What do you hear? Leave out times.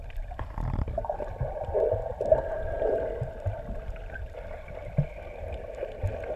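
Muffled underwater sound picked up by a camera in a waterproof housing: water moving with an uneven low rumble, scattered sharp clicks, and a steady hum.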